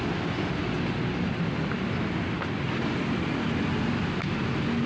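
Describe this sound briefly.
Steady rumble of road traffic.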